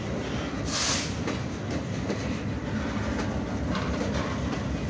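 Loaded coal hopper wagons of a long freight train rolling past close by, wheels rumbling and clacking on the rails, with a short hiss about a second in.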